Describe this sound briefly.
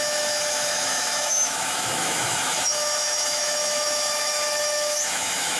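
Four-spindle CNC router's spindles running as it machines particle board, a steady loud whir.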